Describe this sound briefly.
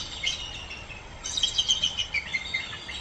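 Bald eagle calling: bouts of quick, high, chirping notes that step down in pitch, three runs of them.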